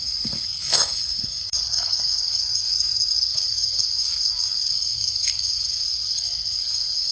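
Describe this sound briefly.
A steady, high-pitched chorus of insects.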